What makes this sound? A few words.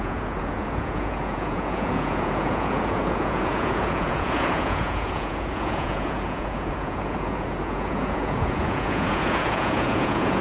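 sea waves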